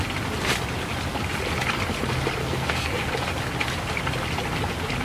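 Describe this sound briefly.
Water trickling along a small irrigation channel, a steady running sound with faint scattered ticks.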